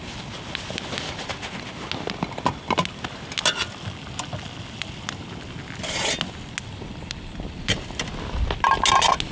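Metal mess-kit pots and lid clinking and scraping as they are handled on an alcohol stove's stand and the pot is lifted off by its wire bail handle, with a louder knock near the end.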